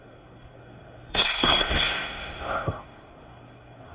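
A cast-iron well-pump handle snapping under a finger strike: one sharp crack with a metallic ring about a second in, followed by a few more clinks and a rattle that dies away.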